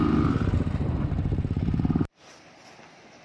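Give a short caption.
Motorcycle engine running as the bike rides along a gravel road.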